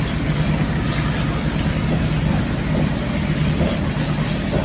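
Nissan RF10 V10 diesel engine in a new wooden skipjack fishing boat, running steadily with a low, even drone on its trial run.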